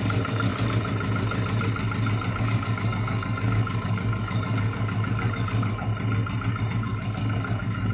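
Daihatsu Taruna 16-valve four-cylinder engine idling roughly, with a regular pulsing beat, on its first run after a top overhaul. The limping idle comes from one cylinder-4 valve set too tight, which loses compression on that cylinder.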